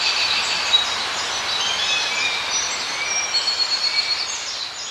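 Forest ambience: a steady hiss with many birds calling, short high chirps and whistles at many different pitches.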